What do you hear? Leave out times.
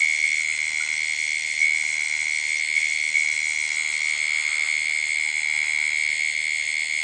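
Night chorus of calling insects and frogs.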